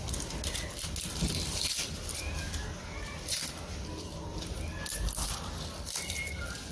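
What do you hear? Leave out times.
Dry, papery garlic skins crackling and tearing as cloves are peeled by hand and pared with a knife blade.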